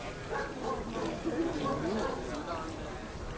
Romania - Relaxing by the water
Recording made while sitting close to the lake water on a summer day, made with a Shure MV 88.